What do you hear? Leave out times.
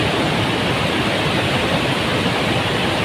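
Surf washing onto a shallow beach: a steady, unbroken rushing noise of waves.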